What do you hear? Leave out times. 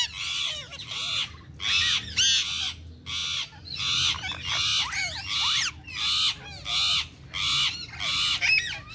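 Pet parrots, Indian ringneck parakeets with cockatiels, calling in runs of short, high squawks and chirps.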